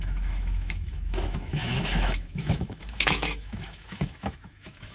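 Box cutter drawn along the packing tape on a large cardboard box, a dragging scrape against the cardboard. A sharp tearing rip comes a little past halfway, then knocks and rustles as the cardboard flaps are pulled open.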